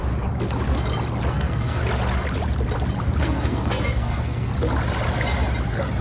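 Small lake waves lapping and trickling at a stone shore edge, over a steady low rumble.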